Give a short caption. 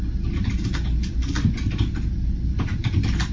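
Computer keyboard typing.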